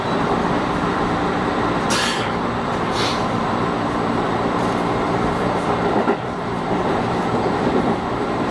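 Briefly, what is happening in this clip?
JR East 211 series electric multiple unit running, heard from inside the front car.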